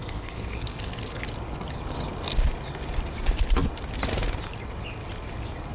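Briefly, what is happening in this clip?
Sparrows and a mourning dove splashing in a bucket bird bath, with light patters of water throughout.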